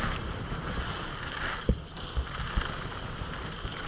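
Wind rushing over an action camera's microphone and mountain bike tyres rolling over a packed gravel trail at speed, with a sharp knock about two seconds in and a few lighter ones after.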